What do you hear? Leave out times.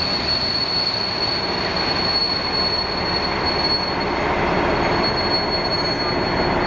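Two coupled DB class 215 and 212 diesel locomotives running past, their engines and wheels making a steady rumble.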